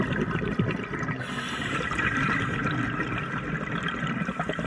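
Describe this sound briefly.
Scuba regulator breathing heard underwater.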